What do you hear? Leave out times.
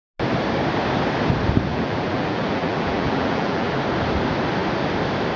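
Steady rushing noise of wind on the microphone, with uneven low buffeting.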